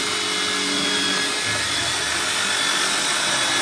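A corded electric hand tool running steadily under load, its bit grinding into a round metal motorcycle engine part with a dense, even hiss.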